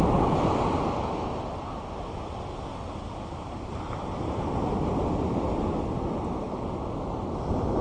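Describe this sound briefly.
Shore break on a beach.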